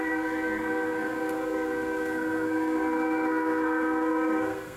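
Locomotive air horn, a Nathan K5HL five-chime, sounding one long steady chord that cuts off sharply near the end. It is heard through computer speakers from a live webcam stream.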